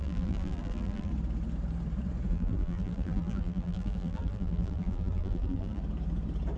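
Engine of a small outrigger fishing boat running steadily under way, an even low drone with no change in speed.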